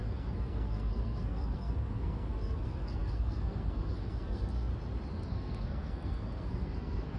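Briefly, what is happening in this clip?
Steady outdoor city ambience, mostly a low rumble of distant traffic.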